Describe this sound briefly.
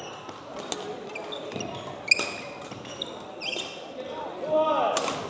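Badminton rally.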